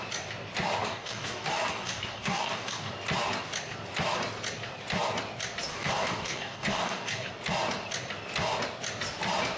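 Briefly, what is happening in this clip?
Vintage National stationary gas engine running, its valve gear and governor clattering in a fast, even rhythm of clicks with a slower repeating beat.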